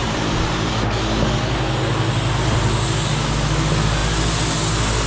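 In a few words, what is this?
spray gun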